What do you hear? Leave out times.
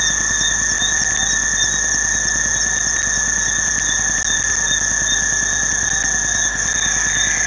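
Steady chorus of insects: several high, unbroken trills sound together with a fast pulsing chirp.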